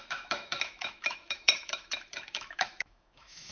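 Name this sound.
water tap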